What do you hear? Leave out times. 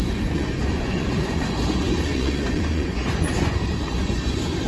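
Freight train cars, covered hoppers and tank cars, rolling past close by: a steady, loud rumble of steel wheels on rail.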